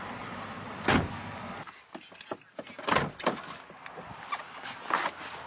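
A pickup truck's door shut hard once about a second in, with clicks and knocks from its handle and latch before and after.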